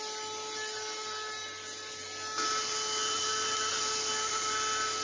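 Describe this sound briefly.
Shinexpro wired 12-volt handheld car vacuum cleaner running steadily with a motor whine and rushing air, its bristle brush nozzle rubbing over seat fabric as it sucks up dirt.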